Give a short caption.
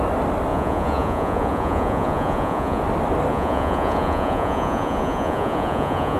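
Guimbal Cabri G2 helicopter flying past at a distance: a steady drone from its single piston engine and rotors.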